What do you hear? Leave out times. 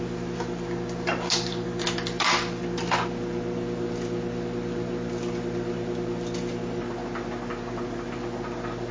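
Kitchen food-prep handling sounds: a rustle early on.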